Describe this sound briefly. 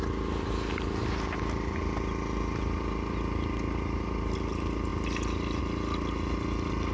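A steady low mechanical hum, like an engine running, throughout. Over it come a few light clicks and the handling of a plastic mileage-test bottle as its cap is opened and petrol is poured into it from another plastic bottle.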